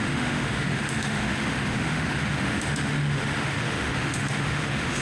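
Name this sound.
computer mouse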